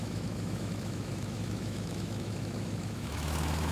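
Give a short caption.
A Curtiss P-40E Kittyhawk's Allison V-1710 V-12 runs at idle while taxiing.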